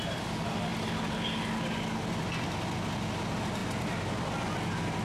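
Steady drone of a fire engine's diesel engine running on scene, a low hum made of several steady tones that holds unchanged.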